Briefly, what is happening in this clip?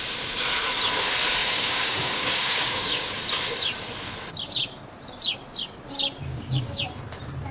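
Masala frying in oil in an aluminium pot, a steady sizzle, with small birds chirping repeatedly throughout in quick short calls.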